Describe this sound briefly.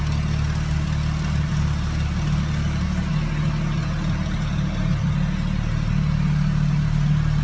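A car engine idling steadily, a low drone with an even hiss above it.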